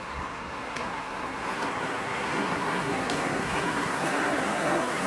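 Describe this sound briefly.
A pack of road racing bicycles passing close by on a wet road: a steady hiss of tyres on wet tarmac, swelling as the nearest riders go past.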